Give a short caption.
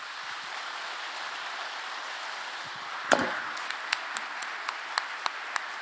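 Theatre audience applauding.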